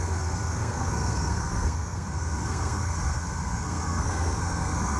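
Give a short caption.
Cabin noise of a Bombardier Q400 turboprop during landing and rollout, heard at a window seat beside the engine: a loud, steady low drone from the six-bladed propeller, mixed with engine and airflow noise.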